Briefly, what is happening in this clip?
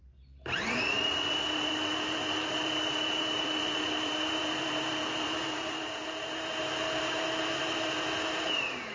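Electric food processor blending onion, tomato, peppers and spices into a marinade paste.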